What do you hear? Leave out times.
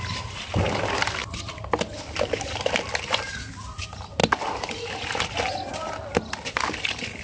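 Wet lumps of pure cement crushed and crumbled by hand over a tub of water, crumbs and grit falling and splashing into the water with irregular sharp crackles and sloshing.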